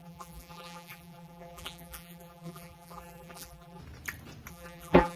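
Close-miked chewing of a mouthful of chowmein noodles, with scattered small wet clicks and a fork working the noodles on the plate. A single sharp knock near the end is the loudest sound.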